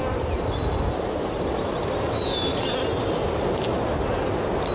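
Steady outdoor background noise with a few faint, short high bird chirps and light ticks scattered through.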